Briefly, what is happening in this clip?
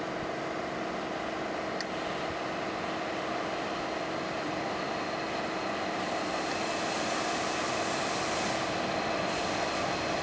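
KiwiRail DFB-class diesel locomotive approaching slowly with its train.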